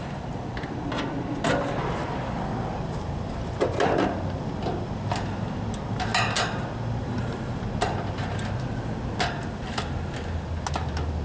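Clanks and clicks of the sheet-metal fan grille and cabinet of an outdoor AC condenser being handled as the unit is put back together. Two sharp knocks stand out about three and a half and six seconds in, with lighter clicks after.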